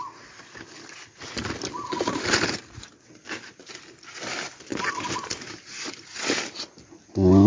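Foliage rustling as someone moves through garden plants, with a short whistled bird call three times, about every two to three seconds. A man's short voiced sound comes near the end.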